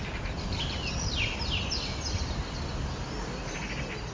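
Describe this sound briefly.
Small birds singing in short phrases of high chirps and quick trills, heard over a steady low rumble of outdoor background noise.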